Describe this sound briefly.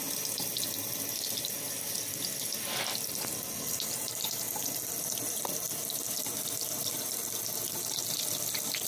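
Bathroom tap running a thin stream into a porcelain sink, the water splashing steadily on the basin and drain, with small dripping splashes throughout.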